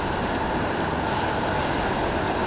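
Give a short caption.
Bombardier Flexity Outlook streetcars running past on street track: a steady rumble of wheels on rail with a held electric whine over it, among city traffic.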